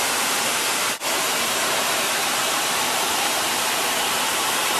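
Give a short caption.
Steady rushing roar of air and engine noise inside a jet cockpit in flight.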